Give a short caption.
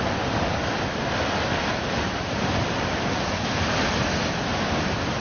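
Heavy surf from a big storm swell breaking and washing ashore.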